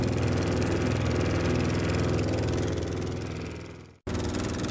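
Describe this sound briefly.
Motor of a small wooden sea boat running steadily under way.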